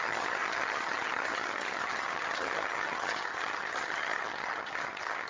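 Audience applauding: steady, dense clapping from a large crowd that starts to thin near the end.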